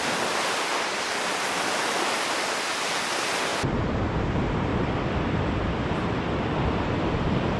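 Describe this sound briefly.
Ocean surf breaking and washing up a sandy beach, a steady rush of noise.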